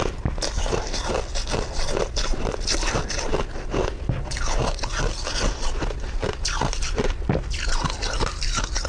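Shaved ice crunching as it is eaten: a dense, irregular run of crisp crunches, several a second, from ice being bitten and chewed and from a metal spoon digging into a tub of shaved ice.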